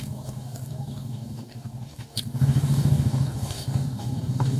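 An engine running with a low, steady drone that grows louder about two seconds in, over scattered light clicks.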